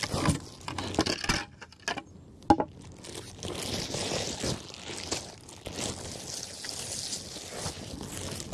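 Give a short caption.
Plastic bags crinkling and rustling, with small handling knocks, as food is unpacked from a backpack and set out on a mat.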